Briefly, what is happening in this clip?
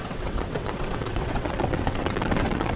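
City street noise: a low steady rumble of traffic.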